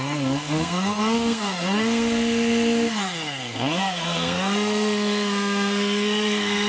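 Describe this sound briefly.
Two-stroke chainsaw cutting into the base of a large tree trunk.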